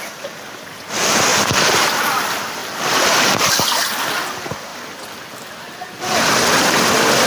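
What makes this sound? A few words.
floodwater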